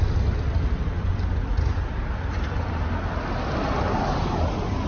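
Low rumble of a nearby motor vehicle engine, loudest at the start and easing off after about a second, then a steadier, quieter street traffic rumble.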